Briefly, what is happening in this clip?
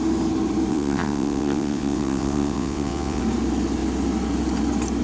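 Mini excavator's diesel engine running steadily as it digs a ditch in soil, with scattered sharp knocks and clanks from the bucket and boom at work.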